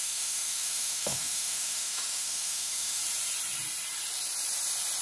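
Red wine vinegar sizzling and hissing in a very hot pan of rendered duck fat as it deglazes the pan, with a couple of soft knocks.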